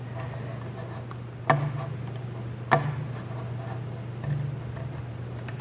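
Two sharp clicks a little over a second apart, about one and a half and two and a half seconds in, over a faint low steady hum in a quiet room.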